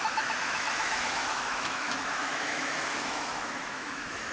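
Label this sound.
crosswalk button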